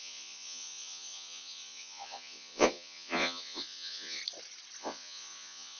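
Steak sizzling in bubbling butter in a frying pan: a steady high hiss with scattered crackles and pops, the sharpest about two and a half seconds in.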